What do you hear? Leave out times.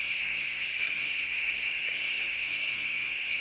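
A steady, high-pitched insect chorus of crickets or cicadas that does not let up, with a few faint scattered clicks over it.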